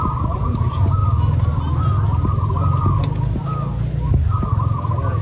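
Many caged zebra doves (perkutut) cooing at once, their overlapping coos running into an unbroken chorus, over a steady low background rumble.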